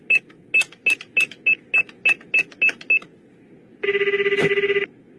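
Push-button telephone keys beeping as a number is dialed, eleven quick beeps. This is followed by about a second of buzzing ringback tone in the handset as the call starts to ring through.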